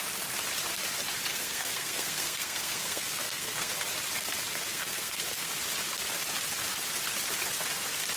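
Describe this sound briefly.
Small ice pellets falling hard on a wooden deck and woodland: a dense, steady patter with many sharper ticks from single hits.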